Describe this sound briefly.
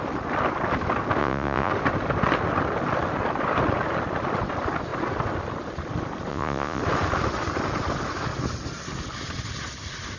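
Wind buffeting the microphone with a steady rumble, over the wash of shallow surf.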